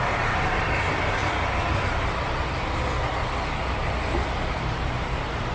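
Street traffic: vehicles running with a steady low rumble.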